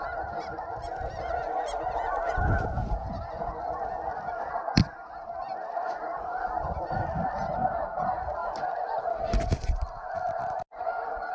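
A large flock of snow and Ross's geese calling overhead: a dense, unbroken din of many overlapping honks and yelps. A single sharp knock comes about five seconds in, and low rumbles, likely wind on the microphone, come and go underneath.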